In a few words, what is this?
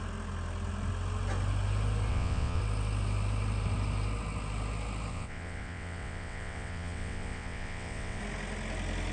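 telehandler engine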